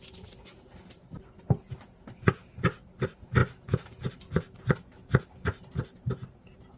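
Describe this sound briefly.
Chef's knife chopping and mincing garlic cloves on a bamboo cutting board.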